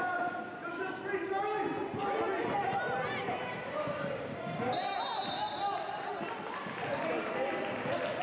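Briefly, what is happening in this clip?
Spectators in a gym calling and shouting over one another while a basketball bounces on the hardwood court, with the hall's echo.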